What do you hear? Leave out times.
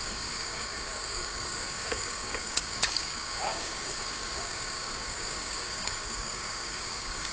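Steady high-pitched hum and hiss throughout.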